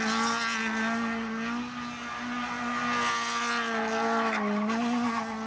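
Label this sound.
car engine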